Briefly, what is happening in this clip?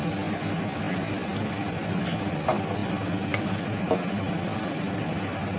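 A spatula stirring mung dal in a frying pan over the heat, with a steady light sizzle.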